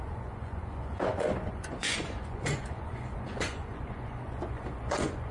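Sharp clicks and knocks of the leads and clips being handled as the power to an electrolysis rust-removal bath is disconnected: about seven separate clicks spread over a few seconds, over a steady low background noise.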